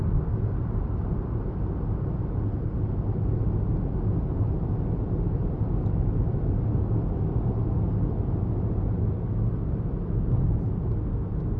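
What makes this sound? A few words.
car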